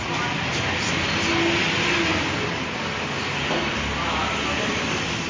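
A passing vehicle, its noise swelling to a peak about one and a half seconds in and then fading, with faint voices in the background.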